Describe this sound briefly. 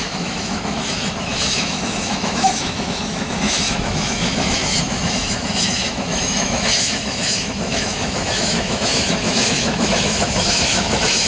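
Steam tank locomotive hauling a short passenger train, exhaust chuffing in a regular beat with a hiss of steam from the cylinders, growing steadily louder as it approaches.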